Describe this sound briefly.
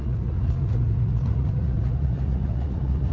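Cabin sound of a 2000 Qvale Mangusta on the move, its Ford Mustang Cobra V8 running with steady road rumble.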